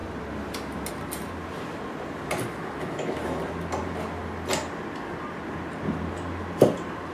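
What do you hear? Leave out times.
Irregular small clicks and knocks of hard plastic and metal parts as a small mount is handled and fitted to a microphone stand's arm clamp by hand.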